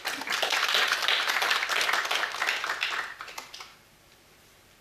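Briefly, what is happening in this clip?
A small audience clapping.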